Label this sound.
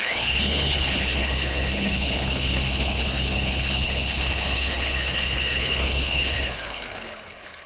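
car polisher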